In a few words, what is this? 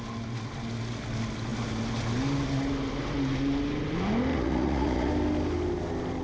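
outboard motor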